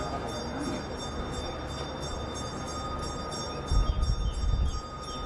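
A steady mechanical drone with several high steady whining tones, and low rumbling bumps in the second half.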